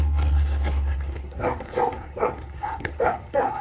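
Young puppies, about four weeks old, making a quick run of short, high yaps and snarls, about three a second, starting partway through, as they squabble over raw meat and guard their food. A low rumble underlies the first second or so.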